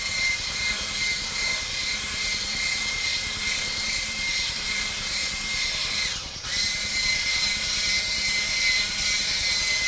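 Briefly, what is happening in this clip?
Small electric motor of an RC lowboy trailer's powered neck lift running steadily with a thin whine as it raises the neck.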